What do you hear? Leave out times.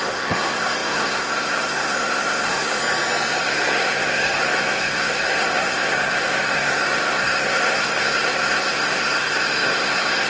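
Electric craft heat gun blowing hot air steadily while heat embossing, melting embossing powder on a canvas tag.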